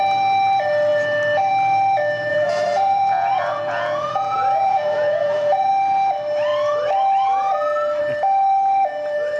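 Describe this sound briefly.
Several emergency-vehicle sirens sound at once from fire and ambulance vehicles, over the low running of their engines.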